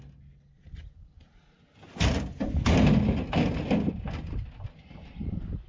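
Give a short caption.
Halves of a sawn-apart aluminum boat hull being flipped over and shifted on dirt: hollow metal clunks and scraping. The sound comes in spells.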